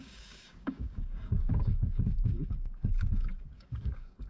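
A short hiss at the start, then a man gulping water from a plastic bottle in a run of swallows, the thin bottle crackling as he drinks.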